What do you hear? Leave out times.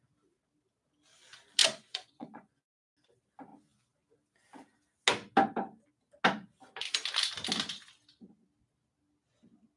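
Irregular wooden clacks and knocks of takadai braiding: tama bobbins being picked up and set down, knocking against each other and the rails, with the braiding sword handled between passes.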